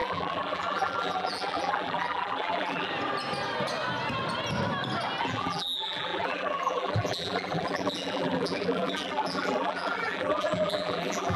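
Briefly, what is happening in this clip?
A basketball being dribbled on a gym floor amid steady crowd chatter echoing in a large hall.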